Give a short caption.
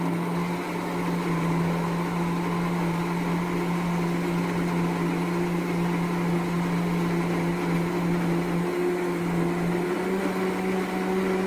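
Electric mixer grinder running with a steel jar, blending semolina and water into a thick batter.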